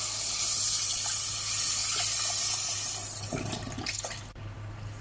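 Milk pouring from a carton into a metal pot of flour-and-butter roux for béchamel, a steady splashing hiss that stops about three seconds in. A wire whisk then starts clicking against the pot as the milk is stirred in.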